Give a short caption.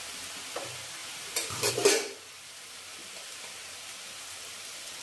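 Chopped spinach sizzling in a hot wok, a steady frying hiss with the odd faint tick.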